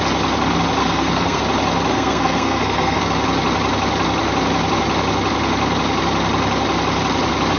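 Heavy truck engine running steadily at low revs while towing a house on a moving trailer.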